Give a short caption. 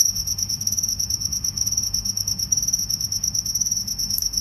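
Male field crickets chirping: a steady, high, rapidly pulsed trill.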